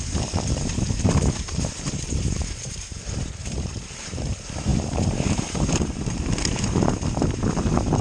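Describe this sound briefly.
Mountain bike descending rough dirt singletrack: tyres rolling over dirt and rocks, and the bike rattling and knocking over bumps, with wind buffeting the microphone.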